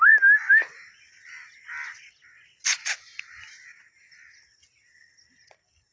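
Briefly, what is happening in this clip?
Blue Indian ringneck parakeet whistling.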